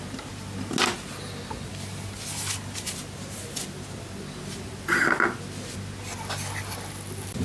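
Plastic sand-toy handling on a wooden table: a sharp click about half a second in, then a short clatter about four and a half seconds in as a small plastic castle mould is set down. A low steady hum runs underneath.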